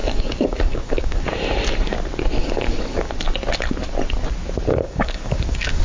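A person chewing a mouthful of soft green cake roll, with wet smacks and many short clicks from the mouth. Near the end she bites into the cake again.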